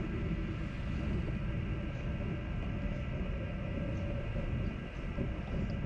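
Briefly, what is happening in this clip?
Steady rumble of a moving vehicle, with road and wind noise and a few faint steady hums over it.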